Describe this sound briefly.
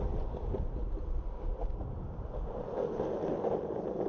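Wind buffeting a shoulder-mounted camera's microphone, with continuous road noise from riding over pavement.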